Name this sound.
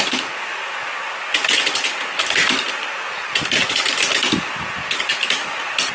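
mechanical keyboard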